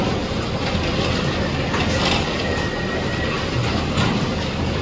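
Steady noise of a weaned-piglet nursery room, with frequent light clicks and knocks from the piglets moving about the slatted pen and its fittings.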